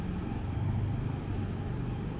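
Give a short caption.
Street traffic ambience.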